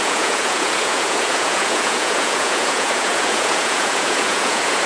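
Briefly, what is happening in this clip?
Shallow rocky stream rushing and splashing over boulders in a steady, unbroken flow: a bright, hissing rush with little low rumble.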